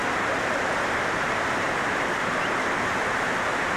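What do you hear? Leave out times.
Steady rush of flowing water, an even hiss with no breaks or changes in level.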